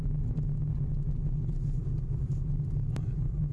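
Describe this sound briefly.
Car interior noise while driving: a loud, steady low rumble of the engine and the tyres on the road.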